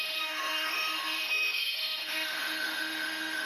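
CNC dovetail tenoner's cutter spindle motors running free between cuts, a steady whine made of several held tones.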